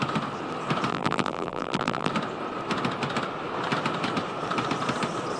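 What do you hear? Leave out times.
Steam-hauled train passing at speed, its wheels clattering rapidly over the rail joints.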